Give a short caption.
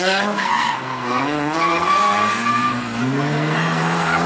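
Toyota 86-platform coupe's flat-four engine revving up and down again and again as the rear tyres spin and skid through donuts, with constant tyre squeal.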